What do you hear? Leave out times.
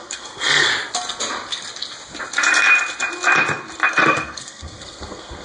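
Mallard drake pecking dry kibble off a tile floor and around a metal bowl: irregular clicks and rattles of bill on pellets, tile and bowl.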